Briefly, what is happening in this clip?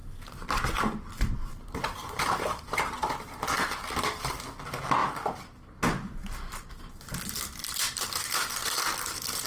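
A cardboard hockey card hobby box being torn open and its foil card packs handled and ripped: a long run of irregular tearing, crinkling and rustling.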